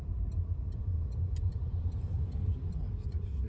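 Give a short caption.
Car cabin road noise: a steady low rumble of tyres and engine while driving on a highway.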